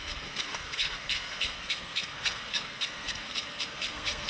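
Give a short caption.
Scraping singed wild boar hide by hand.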